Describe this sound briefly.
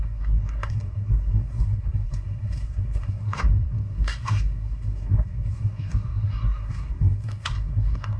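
Scattered small clicks and taps of plastic and metal laptop parts being handled with gloved hands and pliers during a teardown.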